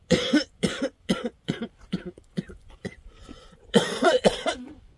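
A person coughing in a fit: a string of about seven short coughs, then a louder double cough about four seconds in.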